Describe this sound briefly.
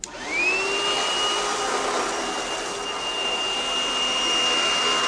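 Vacuum cleaner switched on with a click, its motor whine rising quickly to a steady pitch and running.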